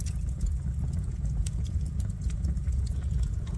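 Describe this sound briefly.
Wood fire burning in a fireplace: a steady low rumble of flames with frequent small crackles and pops from the logs.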